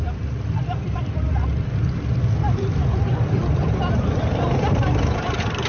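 Steady low rumble with faint voices in the background.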